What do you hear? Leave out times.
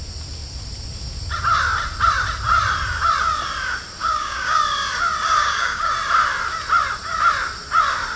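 Harsh bird calls in several bouts of rapid, repeated notes, over a steady high hiss.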